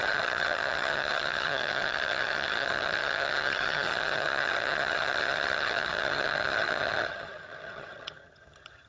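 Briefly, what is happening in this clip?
Skis scraping and hissing over hard-packed, tracked piste snow, with wind rushing over the GoPro's microphone as the skier runs downhill.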